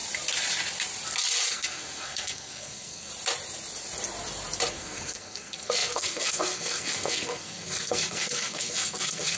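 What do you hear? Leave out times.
Tempering frying in hot oil in an aluminium kadai: mustard seeds, dals and cashews sizzle with scattered crackles while a wooden spatula stirs.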